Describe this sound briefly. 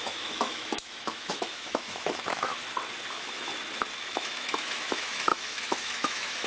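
Model train running on its track.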